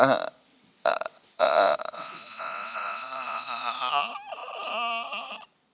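A man laughing in throaty pulses, broken off by short silences about half a second in, then resuming more quietly for a few seconds.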